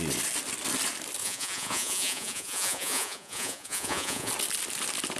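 Gift-wrapping paper being torn off a box and crumpled by hand: a continuous crinkling rustle that rises and falls in loudness.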